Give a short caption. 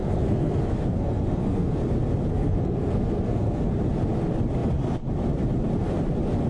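Class 171 Turbostar diesel multiple unit running at speed, heard from the driver's cab: a loud, steady rumble of the diesel engine and the wheels on the rails.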